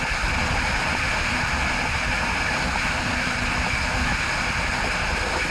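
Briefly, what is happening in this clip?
Train wheels rolling on the rails at speed: a steady rushing noise with a thin, steady high whine over it.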